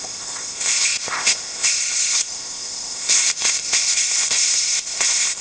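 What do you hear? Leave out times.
High-voltage sparks buzzing at a flyback transformer's output, driven by a 555-based ignition coil driver, over a steady high-pitched whine. The buzzing comes in two bursts.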